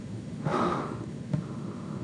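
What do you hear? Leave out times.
A man breathing hard after a treadmill run.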